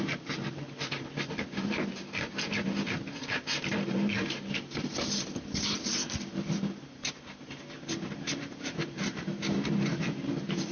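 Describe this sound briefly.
Felt-tip marker scratching on paper in short, quick strokes as it traces a border, faint, over a steady low hum.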